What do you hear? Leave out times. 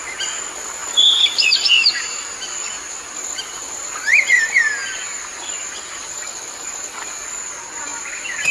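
Spliced wild-bird recordings.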